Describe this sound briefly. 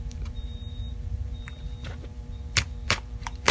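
Small hammer tapping on the sole of a boot in quick runs of sharp strikes, five runs with pauses between them, over a faint steady hum.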